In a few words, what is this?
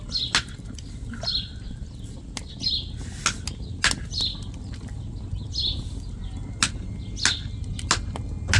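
bird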